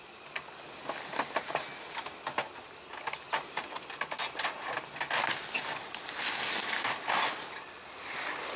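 Hessian sack rustling and a wire-mesh live trap rattling, with scattered scrapes and knocks, as a squirrel is moved from the trap into the sack. It grows busier partway through, with the sharpest knocks twice in the second half.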